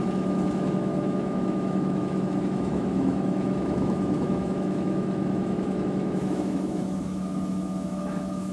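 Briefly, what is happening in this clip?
Running noise of a suburban electric train heard from inside the carriage as it pulls into a station.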